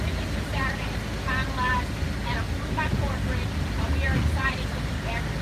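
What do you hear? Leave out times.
Steady low drone of a moving bus, with engine and road noise, under scattered background chatter of passengers.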